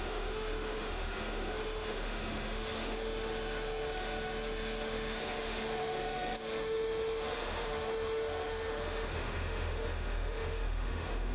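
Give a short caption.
Two coupled Class 172 Turbostar diesel multiple units pulling out of the station past the platform. Their underfloor diesel engines run with a steady low rumble and a whine that shifts in pitch as the train moves off.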